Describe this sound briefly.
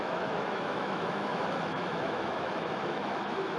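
Steady running noise of a model railway, a model Class 56 diesel locomotive travelling along the layout's track, over the even background hubbub of an exhibition hall.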